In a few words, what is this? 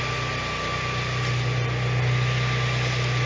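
sawmill engine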